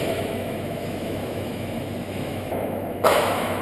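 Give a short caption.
Hockey pucks and sticks striking with sharp knocks that echo through an ice arena.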